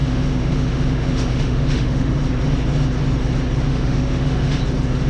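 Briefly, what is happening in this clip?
An engine running steadily at one constant speed, a continuous low mechanical drone that does not change.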